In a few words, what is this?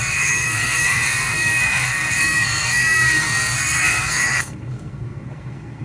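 fabric shaver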